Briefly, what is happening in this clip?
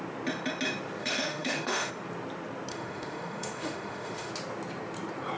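Metal spoon clinking and scraping against a ceramic rice bowl.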